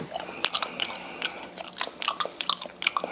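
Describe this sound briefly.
Close-miked chewing of a mouthful of raw fish (hoe, sliced sashimi-style), with many small mouth clicks and smacks at an uneven pace.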